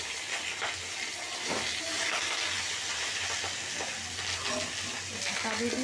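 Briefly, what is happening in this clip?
Banana-leaf fish parcels sizzling in hot oil in a steel kadai, a steady frying hiss.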